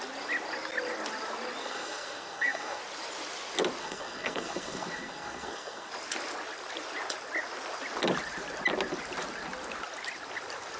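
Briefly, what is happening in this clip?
A wooden rowboat being rowed with a pair of oars: sharp wooden knocks of the oars in their oarlocks.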